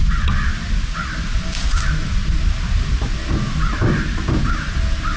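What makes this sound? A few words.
crow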